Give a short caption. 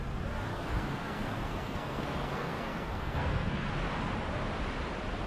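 Small waves washing steadily onto a sandy beach, with wind buffeting the microphone.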